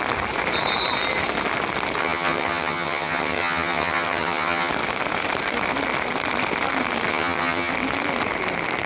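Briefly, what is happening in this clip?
Steady rain pattering on an open umbrella close to the microphone, a dense, even patter of small drop ticks.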